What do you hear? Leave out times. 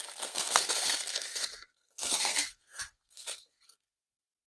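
Small plastic bags of round resin diamond-painting drills crinkling as they are handled, in irregular bursts.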